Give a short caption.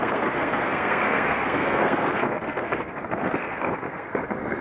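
Wind rushing over a bicycle-mounted camera's microphone while riding along a road, steady throughout.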